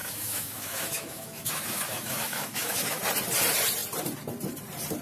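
Polystyrene foam packing tray scraping and rubbing against the walls of a cardboard box as it is lifted out, with rustling and small knocks, loudest in the middle stretch.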